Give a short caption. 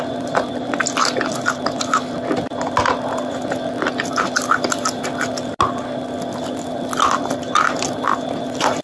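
Close-miked biting and chewing of a crumbly, powdery chalk-like block: many sharp crunches and wet chewing sounds at an uneven pace, over a steady low hum.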